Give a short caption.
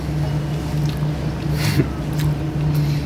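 Chewing and wet mouth sounds from eating a soft donut, scattered small smacks and clicks, over a steady low hum.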